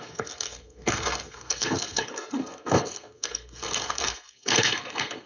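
Tarot cards being shuffled and handled: a series of short papery bursts, with a sharp snap about two and a half seconds in.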